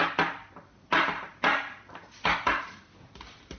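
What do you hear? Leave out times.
Short rustles and taps of hands handling trading cards and their packaging on a table.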